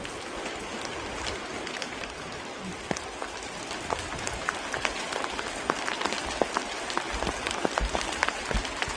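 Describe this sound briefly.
Light, steady rain falling in a redwood forest.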